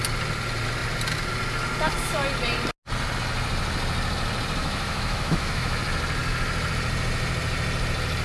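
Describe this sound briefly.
Engine of a 45 series Toyota Land Cruiser running at low speed as it is driven, heard from inside the cab: a steady low drone with small shifts in pitch.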